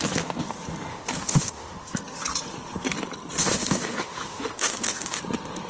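Popcorn crunching as it is chewed, with the foil snack bag crinkling now and then as pieces are picked out of it, in short irregular bursts.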